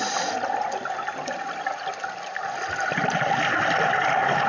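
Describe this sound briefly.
Scuba diver breathing through a regulator underwater.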